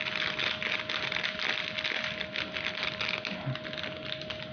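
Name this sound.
plastic bag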